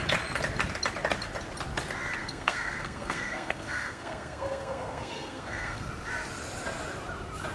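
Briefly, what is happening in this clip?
Crows cawing.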